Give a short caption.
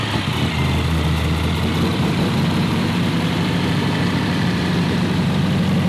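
Supercharged 383 cubic-inch small-block Chevy V8, a Weiand 250 blower with two 650 cfm carburettors, idling steadily through open headers.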